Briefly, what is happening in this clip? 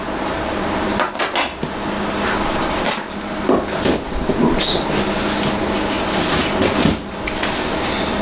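Chef's knife chopping a zucchini on a wooden cutting board.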